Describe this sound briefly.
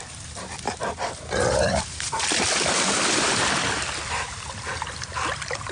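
A dog panting.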